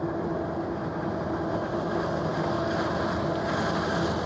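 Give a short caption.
970 hp John Deere 9900i self-propelled forage harvester running at work in maize.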